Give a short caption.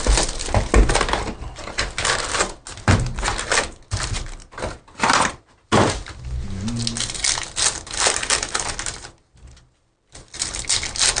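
A cardboard hobby box being opened and its foil trading-card packs handled, rustling and crinkling.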